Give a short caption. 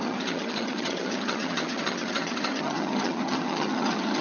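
Engine of a borewell-cleaning rig running steadily.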